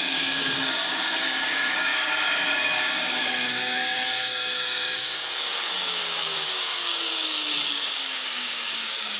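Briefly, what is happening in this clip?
Angle grinder with a cut-off wheel cutting through an old steel saw blade.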